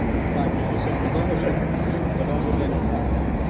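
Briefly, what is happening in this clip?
Road traffic: cars driving past on a city street, a steady rumble of engines and tyres.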